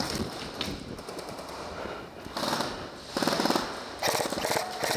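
Airsoft rifles firing several rapid full-auto bursts, the longest near the end, as cover fire.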